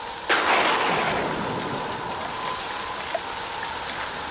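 Heavy rain falling steadily, with a sudden thunderclap about half a second in that rumbles away over the next second or two.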